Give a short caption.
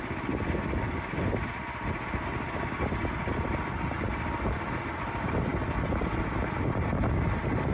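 Petrol engine of a Woodland Mills HM126 portable bandsaw mill running at working speed while the band blade cuts along a live oak log.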